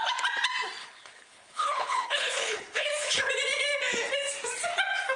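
A group of people laughing hard together, with a brief lull about a second in before the laughter picks up again.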